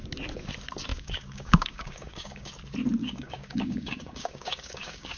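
Orphaned lambs suckling from feeding bottles: a run of quick, irregular wet sucking and smacking clicks, with one sharp knock about one and a half seconds in.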